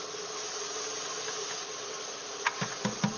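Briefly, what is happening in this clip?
Kason Vibroscreen circular vibratory separator running under load with a steady mechanical hum and hiss as material is fed onto its screen.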